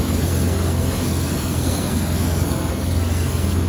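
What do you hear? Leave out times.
Arvor motor boat's Mercruiser diesel inboard running steadily under way, a constant low engine hum with a faint steady whine above it, and water rushing past the hull.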